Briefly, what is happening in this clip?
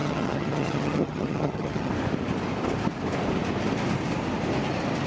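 Empty double-stack intermodal well cars of a freight train rolling past close by: a steady wheel-on-rail rumble with the clickety-clack of wheels striking rail joints.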